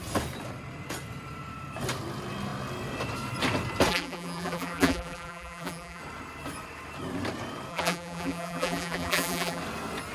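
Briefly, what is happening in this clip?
Compressed-natural-gas automated side-loader garbage truck running, with repeated sharp knocks and bangs as plastic wheeled bins are handled and lifted.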